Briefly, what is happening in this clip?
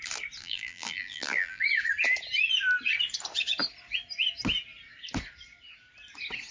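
A small hand axe chopping a slab of stiff dried salt cod on a wooden log.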